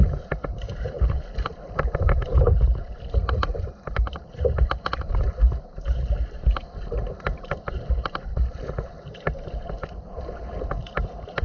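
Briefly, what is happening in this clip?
Choppy bay water lapping and splashing against a kayak's hull, with many small irregular splashes and ticks over uneven gusts of low rumble.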